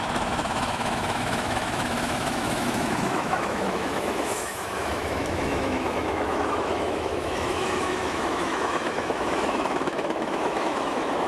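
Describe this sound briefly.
Southern Pacific 4449, a 4-8-4 steam locomotive, approaching and growing steadily louder.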